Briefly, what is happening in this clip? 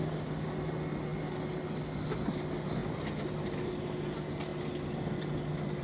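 Cabin noise of an Airbus A321 rolling out on the runway just after landing: a steady engine hum with a low drone and a higher tone over a broad rushing noise, with a few faint clicks.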